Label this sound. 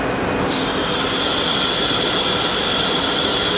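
compressed air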